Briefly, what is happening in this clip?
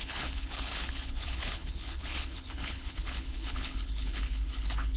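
Continuous rustling and crinkling: many short scratchy noises in quick succession.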